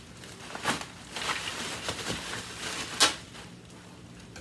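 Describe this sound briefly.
Plastic bubble wrap crinkling and crackling as it is pulled and unwound from a metal handle tube, with irregular sharp crackles.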